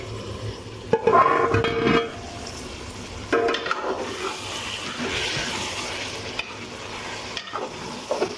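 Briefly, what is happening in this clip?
Metal spatula stirring pieces of taro root and eggplant in an aluminium pot, scraping and clinking against the pot in irregular strokes over a steady sizzle of frying masala.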